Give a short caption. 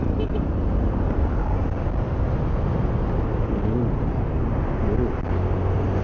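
Steady wind rush and the running of a carbureted Honda Beat scooter's small single-cylinder engine, heard on the move from a camera worn on the rider's helmet, with road traffic around.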